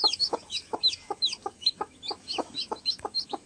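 Newly hatched chicks peeping in a quick run of short, high, falling notes, several a second, with a brooding hen's low, soft clucks in between.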